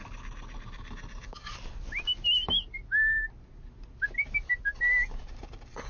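A person whistling a few short notes in two brief phrases, with one sharp knock in between.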